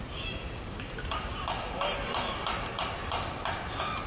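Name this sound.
clapping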